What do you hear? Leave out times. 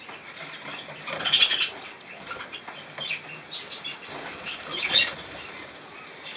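Caged budgerigars fluttering their wings, with short chirps and sharp little clicks scattered irregularly throughout.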